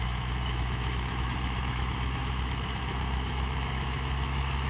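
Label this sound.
tractor engine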